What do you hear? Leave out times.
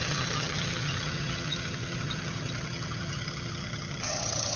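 Mahindra 275 DI tractor's three-cylinder diesel engine running steadily under load while pulling a tine cultivator through dry soil.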